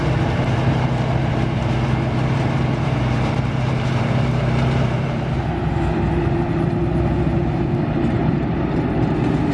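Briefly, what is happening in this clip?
Claas Dominator 208 Mega combine harvester working in a sunflower crop: its diesel engine and threshing machinery running steadily under load.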